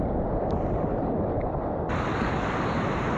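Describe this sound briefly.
Whitewater rapids rushing and splashing around a kayak, heard close up from the paddler's camera as a loud, steady roar.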